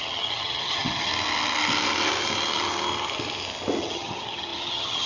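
Electric shearing handpiece running steadily, its reciprocating cutter rasping through an alpaca's thick fleece.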